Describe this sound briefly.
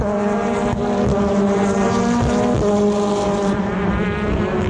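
A pack of BTCC touring cars, turbocharged 2.0-litre four-cylinder engines, accelerating out of a hairpin one after another, each engine rising in pitch and dropping back at the upshifts as the cars pass in a continuous stream.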